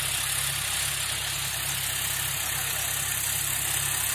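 Tractor engine running steadily as the tractor pulls a rotary tiller through a field, a constant low drone with a hissing haze over it.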